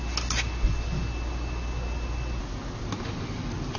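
A few faint clicks and taps in the first second from hands handling the soldering iron and circuit board on the bench, over a faint steady hum that stops about two and a half seconds in.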